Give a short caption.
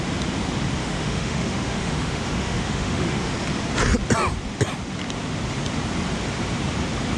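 Mountain creek water rushing steadily.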